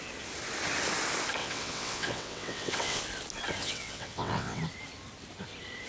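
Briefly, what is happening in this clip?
Puppies and their mother play-fighting.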